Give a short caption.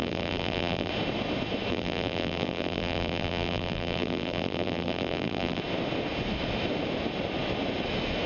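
RC airplane's onboard camera picking up a loud, steady rush of wind and propeller motor noise in flight.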